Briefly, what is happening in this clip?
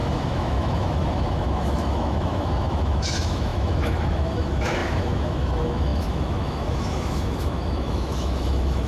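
Lorry engine idling with a steady low hum while stacked plastic crates and trolleys clatter and knock now and then.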